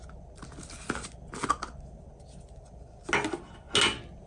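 A cream jar shaped like a reusable coffee cup being handled and opened: a few short scraping, rustling sounds, then a sharp click near the end, the loudest sound.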